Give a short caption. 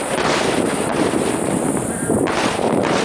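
Aerial firework shells bursting one after another at uneven intervals.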